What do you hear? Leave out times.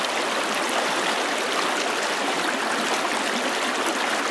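Shallow stream running fast over and around a rock, water rushing and splashing at a steady level throughout.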